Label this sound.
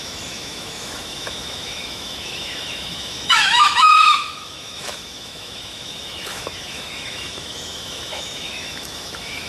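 rooster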